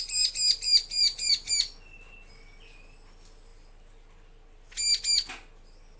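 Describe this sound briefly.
Bar-winged prinia (ciblek) calling.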